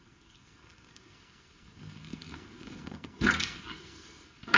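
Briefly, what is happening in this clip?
Metal hand tools (pliers and a screwdriver) knocking and scraping on a wooden workbench.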